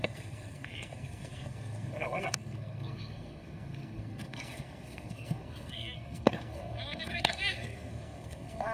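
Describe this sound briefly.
Baseball fielding practice in an open ballpark.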